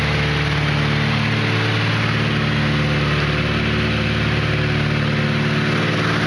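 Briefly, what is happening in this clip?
The Cessna 310's twin six-cylinder piston engines and propellers run steadily with a loud drone.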